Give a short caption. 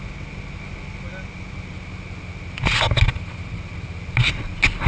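Ford Bronco's 351 Windsor V8 running low and steady as the truck crawls up a rocky trail. Rocks crack and knock under the 37-inch tyres.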